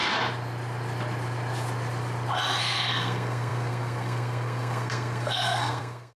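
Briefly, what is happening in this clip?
A door opening and closing.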